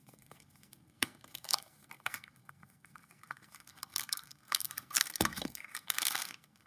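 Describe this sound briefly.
Foil and plastic wrappers crinkling and tearing in bursts as surprise eggs and their plastic toy capsules are unwrapped by hand, with a few sharp plastic clicks.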